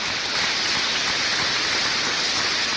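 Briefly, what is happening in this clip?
Loud, steady, even hiss that cuts in abruptly and stays unchanged.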